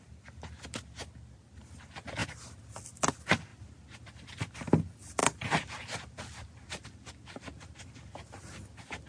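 Footsteps in foam Crocs clogs on carpet: soft thuds and scuffs, with a handful of louder steps in the middle.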